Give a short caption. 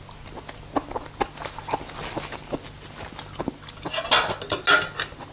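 A person chewing a spicy seafood and glass-noodle salad with the mouth open: a run of soft wet smacks and clicks.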